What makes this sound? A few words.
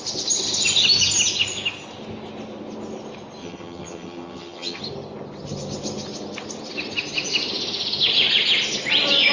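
bird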